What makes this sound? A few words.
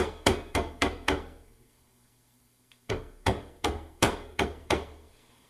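mallet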